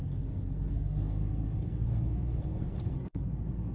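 Volkswagen Transporter van driving along, heard from inside the cab: a steady low rumble of engine and road noise, broken off for an instant about three seconds in.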